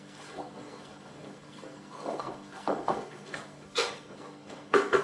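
Kitchen clatter: a few scattered sharp knocks and clinks, with a quick run of them near the end, over a steady low hum.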